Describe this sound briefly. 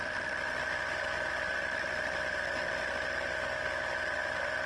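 Paramotor engine and propeller running steadily in flight, a constant drone with a high-pitched whine that holds the same pitch throughout.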